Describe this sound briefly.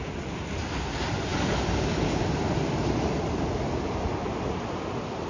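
Pacific Ocean surf breaking and washing onto the beach, with wind buffeting the microphone.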